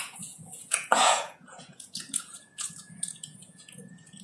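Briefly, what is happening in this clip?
Close-miked mouth sounds of someone eating ice cream from a small cup with a wooden stick spoon: irregular sharp clicks and smacks.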